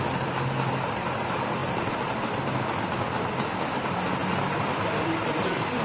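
Gauge 1 model freight train of tank wagons rolling past on the track: a steady rolling noise of wheels on rails with a low hum.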